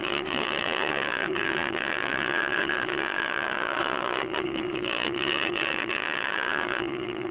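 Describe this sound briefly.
A wood lathe running with a steady hum while a bowl gouge cuts a spinning ash bowl blank, making a rough scraping noise that breaks off briefly several times.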